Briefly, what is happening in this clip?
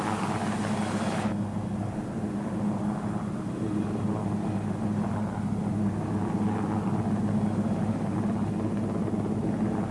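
Helicopter hovering: a steady rotor and engine drone with a constant low hum. The sound changes abruptly a few times.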